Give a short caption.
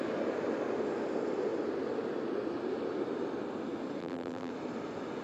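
Embraer KC-390's twin IAE V2500 turbofan engines as the jet climbs away after takeoff.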